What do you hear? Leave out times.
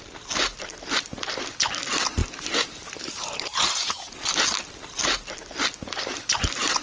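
Crisp crunching of wafer ice cream cones, a quick irregular run of small crunches and crackles, as if being bitten and chewed.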